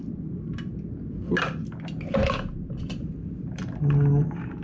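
Metal cocktail shaker, strainer and ice-filled glass clanking and clinking on a bar counter as a whisky sour is strained onto fresh ice and stirred: two loud clacks about one and a half seconds in, then a few lighter clinks.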